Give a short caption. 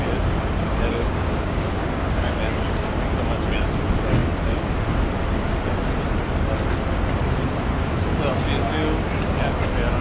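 Steady low rumble of traffic and idling vehicles along a busy airport departures curb, with indistinct voices mixed in.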